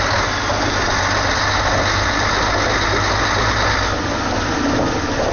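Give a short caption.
Nissan Diesel KG48U truck crane's 12.5-litre PF6TB turbocharged diesel engine running steadily as the crane drives slowly, heard from the outside of the truck. The engine note shifts a little a few times.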